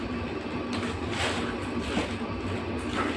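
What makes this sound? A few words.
plastic bag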